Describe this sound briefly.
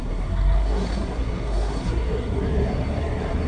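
Heuliez GX 327 city bus engine idling, a steady low rumble.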